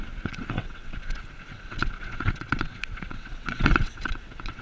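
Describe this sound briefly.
BMX bike rolling fast over a dirt track.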